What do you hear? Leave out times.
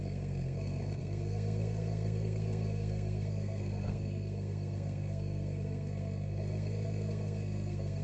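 BMW 435xi's turbocharged 3.0-litre straight-six (N55) idling steadily, heard from behind at its quad exhaust tips.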